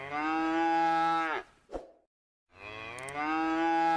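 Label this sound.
cow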